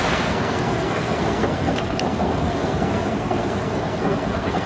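Boat under way at sea: a steady rush of churning wake water and wind, with two faint clicks about two seconds in.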